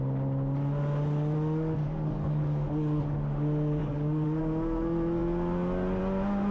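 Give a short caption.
Honda K24 2.4-litre inline-four in an EK Civic at speed on track.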